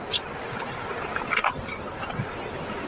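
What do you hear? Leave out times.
A steady, high-pitched chorus of insects buzzing.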